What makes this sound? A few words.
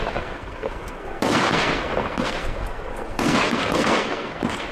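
fireworks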